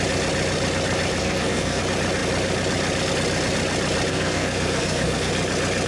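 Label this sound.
diesel engine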